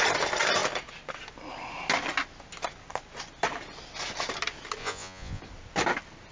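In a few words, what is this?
glass bottles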